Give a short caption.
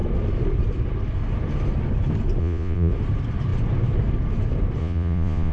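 Steady low rumble of wind buffeting the microphone of a bicycle-mounted action camera while riding, mixed with tyre noise on asphalt, with a faint steady whine above it.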